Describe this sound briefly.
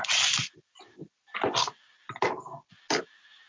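A utensil working a skillet of pasta sauce on the stove: two short bursts of scraping and about four sharp knocks of the utensil against the pan.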